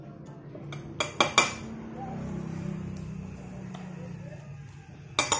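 Metal spoon clinking against a ceramic plate while eating: a quick run of three clinks about half a second in and another short cluster near the end.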